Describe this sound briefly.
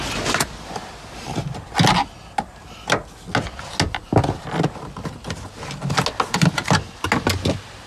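Irregular clicks, knocks and rattles of a metal hand tool working on a car seat's floor-mounting bolts and rails as the seat is taken out. The seat frame and interior plastic knock now and then.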